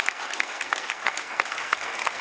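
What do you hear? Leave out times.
Sustained applause from many people clapping at once, the performers on stage among them.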